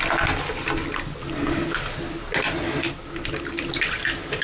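Tap water running into a sink partly filled with soapy water, while hands rub a small plastic model car tire under the stream, giving scattered small splashes.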